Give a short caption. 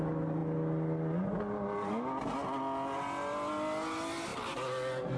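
A steady engine drone.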